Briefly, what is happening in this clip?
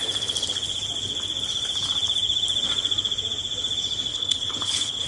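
A cricket trilling: one steady, unbroken high-pitched trill.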